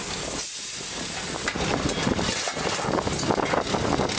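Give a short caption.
Steam locomotive cab noise: the steady hiss of steam and the running locomotive.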